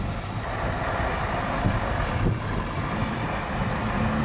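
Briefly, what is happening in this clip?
Heavy truck diesel engine running close by.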